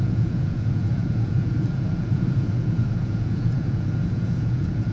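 Cabin noise inside a Boeing 777-200 airliner: a steady low rumble of engines and airflow, with a faint steady whine above it.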